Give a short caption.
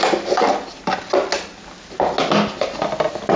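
Paper leaflets and a cardboard box being handled: a string of short rustles, flaps and taps as the paper inserts are pulled out and laid down.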